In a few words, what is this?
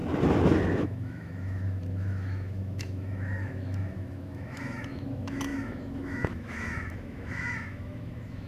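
bird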